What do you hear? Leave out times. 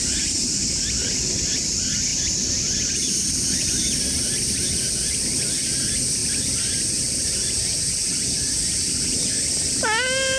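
A silver tabby cat meowing several times.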